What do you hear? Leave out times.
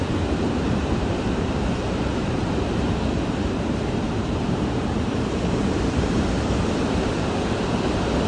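Hurricane wind blowing and gusting against a house, heard from inside.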